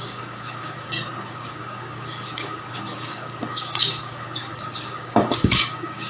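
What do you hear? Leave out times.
Small metal manicure tools clicking and tapping against fingernails in scattered single clicks.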